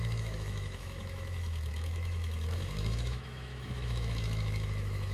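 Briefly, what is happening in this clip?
Powertrac farm tractor's diesel engine running under load while it works a rear-mounted back loader into a sand heap.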